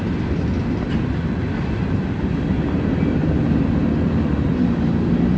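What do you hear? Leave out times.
Freight train's covered hopper cars rolling past: a steady low rumble of steel wheels on the rails.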